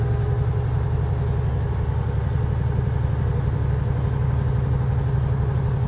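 Semi truck's diesel engine running steadily at road speed, heard from inside the cab.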